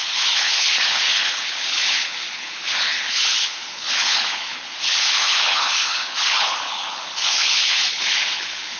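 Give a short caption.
A freshly torch-cut piece of 4-inch steel plate, still very hot, hisses and sizzles as it is quenched in snow. The sizzle swells and fades in repeated waves as fresh snow is pressed against the hot metal.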